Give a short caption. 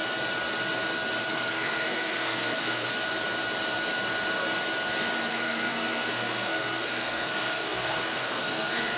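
Hardinge T42 CNC lathe running steadily.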